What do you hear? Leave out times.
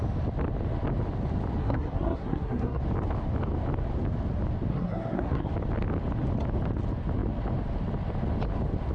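Steady wind buffeting a bicycle-mounted camera's microphone at racing speed, about 40 to 46 km/h, with low road and tyre rumble under it.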